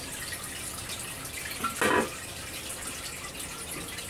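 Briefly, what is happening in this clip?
Aquarium air stone bubbling, a faint steady trickle and splash of bubbles at the water's surface.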